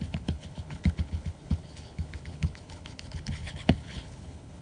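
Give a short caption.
Hands pressing and rubbing glued paper strips down onto a cardstock card front, with light paper rustling and small taps.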